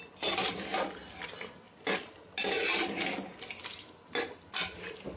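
Metal spoon stirring mutton and nut paste in an aluminium pressure cooker, clinking and scraping against the pot about once a second.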